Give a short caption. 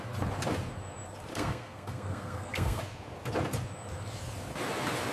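Automated warehouse machinery running: a steady low hum under frequent short clanks and air hisses.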